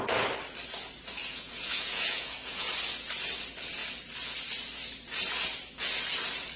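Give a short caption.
A cardboard ice-cream bar box being handled and a bar's plastic wrapper crinkled and torn open, with several sharp knocks against the counter.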